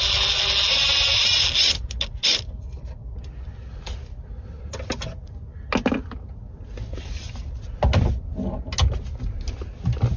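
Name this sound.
cordless drill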